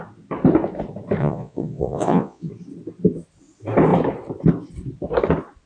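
Stiff plastic hull panels of a folding kayak being folded over and pressed down on a table: an irregular run of flexing, scraping and knocking handling noises, with a sharper thump about two-thirds of the way in.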